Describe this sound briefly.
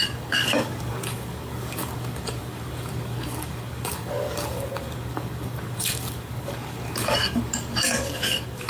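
Metal fork clinking and scraping on a glass plate as food is scooped up, with some chewing.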